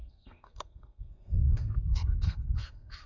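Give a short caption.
Trigger spray bottle of glass cleaner spritzing onto a car's side window.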